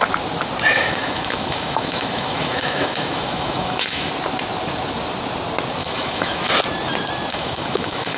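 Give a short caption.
Wood campfire crackling: irregular sharp pops and snaps over a faint steady hiss.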